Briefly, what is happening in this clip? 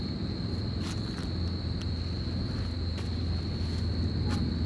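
Steady high-pitched drone of night insects, a cricket-like chorus holding one tone, over a low background rumble.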